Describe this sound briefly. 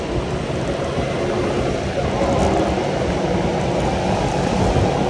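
Go-kart driving at speed around an indoor track, heard from the driver's seat: a steady low rumble with a faint hum running through it.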